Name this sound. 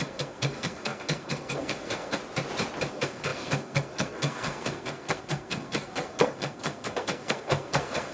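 tamping stick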